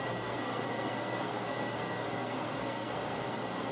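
Steady background hiss with a faint, constant high-pitched tone running under it.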